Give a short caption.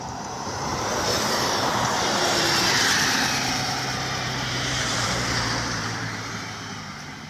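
Articulated diesel city bus driving past while climbing a hill.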